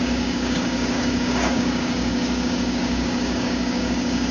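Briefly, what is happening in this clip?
A motor running steadily.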